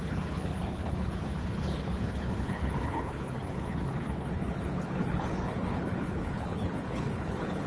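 Distant Bolliger & Mabillard inverted roller coaster train running on its steel track, heard as a steady low rumble over outdoor park ambience.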